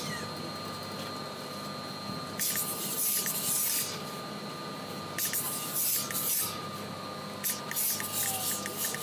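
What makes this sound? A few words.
steam iron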